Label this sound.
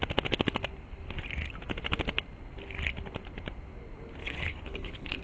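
bird bathing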